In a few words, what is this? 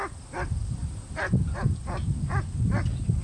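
puppy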